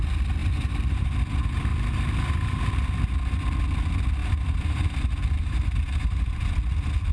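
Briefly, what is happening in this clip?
Motorcycle cruising at steady speed: a constant low engine rumble mixed with wind rushing over a bike-mounted microphone.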